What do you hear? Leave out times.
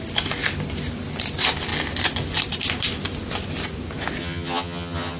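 Small packet of a dry screen-cleaning wipe being torn open and handled.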